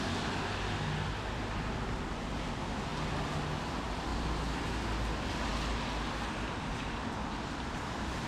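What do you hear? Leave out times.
Steady traffic noise on a wet city street in the rain.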